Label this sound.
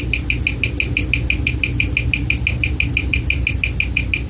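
watch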